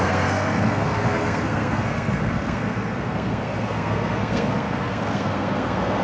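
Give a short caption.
Road traffic going round a roundabout: cars and lorries passing close, with a rigid livestock lorry and drawbar trailer going by.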